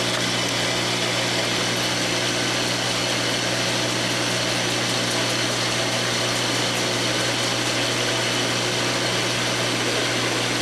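Steady low hum over an even hiss from running saltwater aquarium equipment, such as a pump or filter, with a couple of faint ticks about half a second in.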